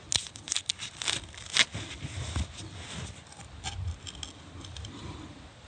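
Steel knife blade scraping in short, sharp strokes that come at irregular intervals, with small crackles in between. The strokes are denser in the first half and sparse and faint toward the end.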